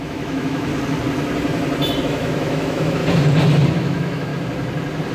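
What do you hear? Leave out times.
Electric mixer grinder blending watermelon chunks into juice.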